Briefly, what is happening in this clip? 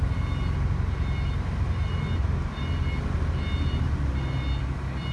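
Diesel engine of a Sumitomo ST500M mechanical truck crane running steadily with the crane under load, a counterweight hanging from its hook.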